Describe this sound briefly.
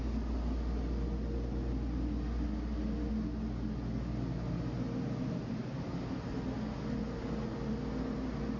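A 2005 Cummins ISL inline-six diesel engine running steadily on an engine stand.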